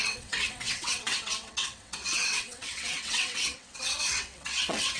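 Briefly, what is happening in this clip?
A utensil stirring thick homemade salad cream in a bowl, clinking and scraping against the bowl in quick, irregular strokes.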